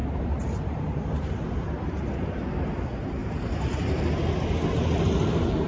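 Steady low outdoor rumble of traffic and wind, swelling louder for a couple of seconds near the end.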